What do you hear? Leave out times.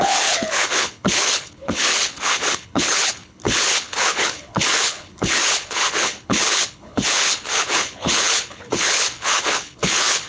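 Rice being winnowed on a round bamboo tray.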